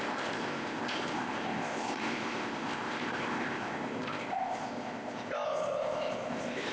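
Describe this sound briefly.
Indistinct voices in an ice rink, with a few sharp knocks.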